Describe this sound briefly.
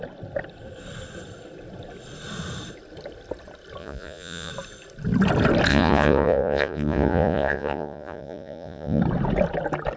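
Scuba diver breathing through a regulator, heard underwater through the camera housing.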